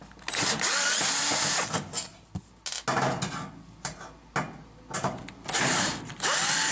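Cordless drill-driver spinning in several short runs as it backs two screws out of the range's sheet-metal rear cover, its pitch rising and falling, with small clicks of handling in between.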